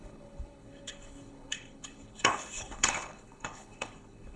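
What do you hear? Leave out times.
Hard plastic clicks and knocks as a wall-socket faceplate and a plastic surface-mount back box are handled and a cable is fed into the box. There are about eight separate clacks.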